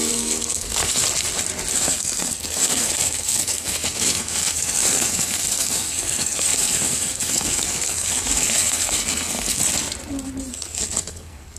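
Plastic bubble wrap crinkling as it is pulled and crumpled off a small toy train engine. The crinkling stops about ten seconds in, leaving only faint handling noise.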